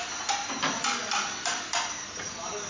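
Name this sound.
hammer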